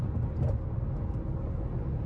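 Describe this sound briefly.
Infiniti Q50's twin-turbo V6 and tyres making a steady drone while the car is driven, heard from inside the car.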